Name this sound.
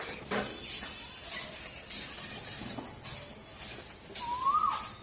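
footsteps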